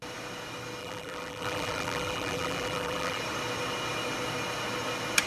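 Milling machine spindle running steadily while a spiral-point tap is power-fed into a hole in an aluminium part. The cutting noise gets louder about one and a half seconds in, and there is one sharp click near the end.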